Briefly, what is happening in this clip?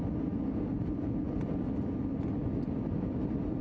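Jet airliner cabin noise heard at a window seat beside the engine: the steady, loud rush of the jet engines and airflow, with a low hum and a faint steady whine above it.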